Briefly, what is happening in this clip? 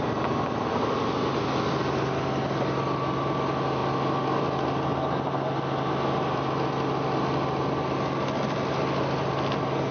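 Steady drone of a light helicopter's engine and rotors in flight, heard from inside the cabin.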